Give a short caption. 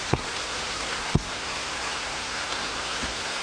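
Steady rain falling on a forest, an even hiss with scattered sharp clicks of individual drops.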